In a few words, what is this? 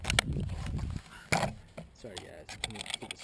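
handling noise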